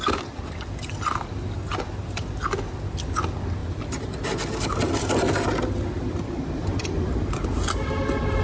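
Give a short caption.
Thick freezer frost being scraped, with irregular crunching and scratching strokes as the ice breaks away.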